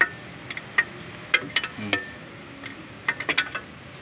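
Irregular sharp metallic clinks, some with a brief ring, from a wrench working a bolt that jacks a worn bearing off a truck wheel spindle.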